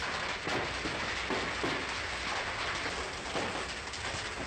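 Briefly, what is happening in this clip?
Heavy rainstorm.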